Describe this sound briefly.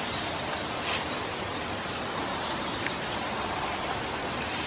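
Insects trilling: short, high, repeated trills over a steady outdoor hiss.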